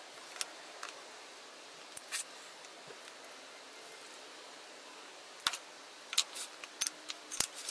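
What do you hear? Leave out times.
Hand tools and small maple pieces handled on a plywood workbench: scattered light clicks, taps and knocks of metal and wood, some in quick clusters.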